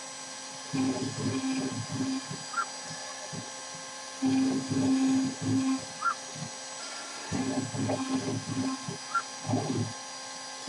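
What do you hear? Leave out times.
CNC router with a rotary fourth axis machining a wooden turkey box call.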